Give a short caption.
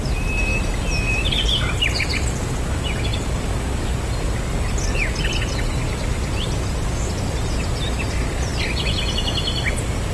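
Several songbirds chirping, with fast trills of short repeated notes, over a steady low background rumble.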